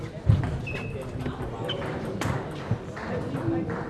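Table tennis hall background: voices talking, with scattered short clicks and knocks of balls from other games and a couple of brief high pings.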